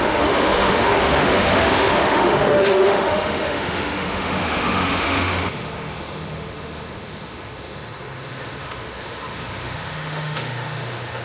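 A loud, steady, vehicle-like rumble and hiss, likely traffic, stops abruptly about halfway through. After it, a few separate knife chops on a plastic cutting board sound over a low hum.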